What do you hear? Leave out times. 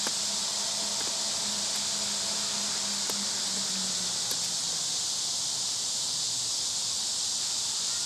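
Steady, high-pitched outdoor insect chorus buzzing without a break.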